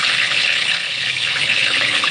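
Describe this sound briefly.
Raw beef pieces sizzling and crackling in hot oil in a steel pot; a loud, steady frying hiss.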